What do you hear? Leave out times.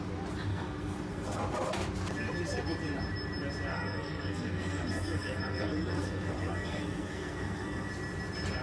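Steady electrical and ventilation hum inside a stationary Transilien commuter train carriage.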